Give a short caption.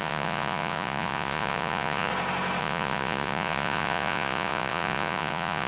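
John Deere 500C backhoe's engine running steadily while the backhoe boom and bucket are worked.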